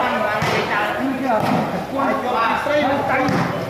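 A volleyball struck by players' hands during a rally: three sharp hits, the first two about a second apart and the third about two seconds later.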